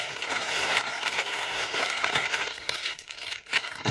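Clear plastic medicine packaging being handled: continuous crinkling and rustling, with a few sharper clicks in the last second or so.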